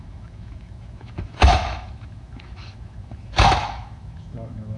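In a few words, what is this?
hammer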